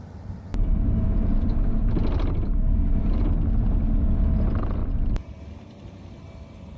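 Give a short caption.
Bobcat E42 mini excavator's diesel engine running steadily under load while it grades and pushes sand.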